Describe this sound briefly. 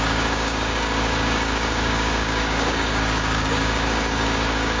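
Engines running steadily from a REED A30HP Rockmaster trailer-mounted concrete line pump working beside a ready-mix truck that is discharging pea-gravel concrete into the pump's hopper.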